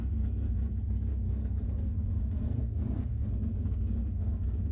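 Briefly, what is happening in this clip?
Drag race car's engine heard from inside the cockpit, running with a heavy low rumble and revved up and down several times.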